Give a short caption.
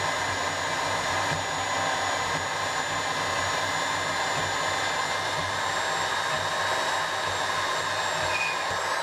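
Makita 2107F portable bandsaw starting up and cutting through a 10 mm by 30 mm bar, fed only by the machine's own weight, with a steady motor whine and blade rasp.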